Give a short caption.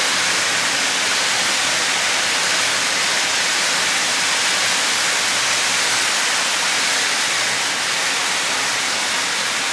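H0-scale model trains running on the layout's track.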